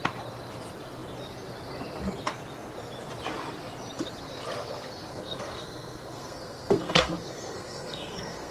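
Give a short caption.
Kitchen handling sounds over a steady hiss: scattered light clicks and knocks of a plastic oil bottle and a metal pressure cooker and its lid being handled.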